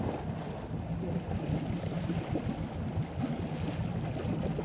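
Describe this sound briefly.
Boat engine running steadily under the rush of water along the hull.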